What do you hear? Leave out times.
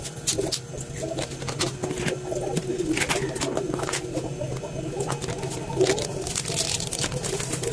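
Tap water running hard into a stainless steel sink and bowl while raw octopus is rinsed by hand.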